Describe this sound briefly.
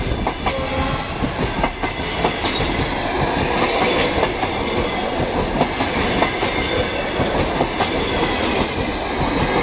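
Passenger train hauled by a ChS2T Czechoslovak DC electric locomotive passing close at speed.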